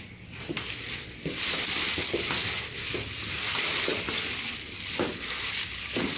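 Soft footsteps, about one a second, under scratchy rustling from a handheld camera being carried while walking.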